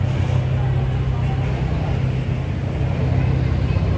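Car engine idling steadily, a low even drone, with crowd chatter around it.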